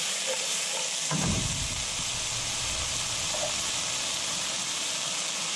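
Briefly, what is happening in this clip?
Chickpeas, kale and tomatoes sizzling steadily in oil in a frying pan on a portable gas stove.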